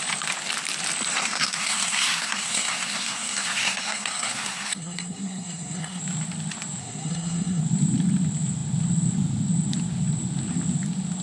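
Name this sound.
footsteps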